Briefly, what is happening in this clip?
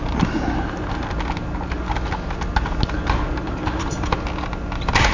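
Light, scattered clicks and taps from hands working the Pioneer PD-DM802 CD changer's plastic disc magazine and loading mechanism, pushing at a wedged disc tray to free it.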